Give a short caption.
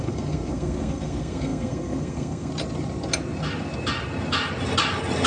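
Metal lathe running while a boring tool cuts inside a steel hub's bore.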